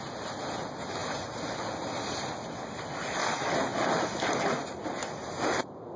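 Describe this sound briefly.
A run of sharp clicks, rattles and jingles from riding gear and keys being handled. After a short lull comes a long fabric rustle that swells and falls as a motorcycle cover is pulled off the bike. The engine is not running.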